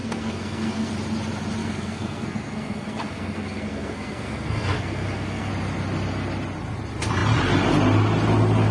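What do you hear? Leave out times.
A fishing boat's inboard engine running steadily under way, with water rushing along the hull.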